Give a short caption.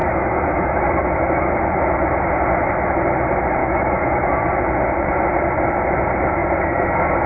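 Shortwave static hiss from a Tecsun H-501x receiver's speaker in upper sideband while it is tuned slowly across the utility band above the 20-metre ham band.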